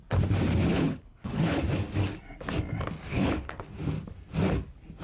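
A cardboard firework cake box being handled and turned on a tabletop: a series of irregular rubbing and scraping sounds as it slides and is gripped.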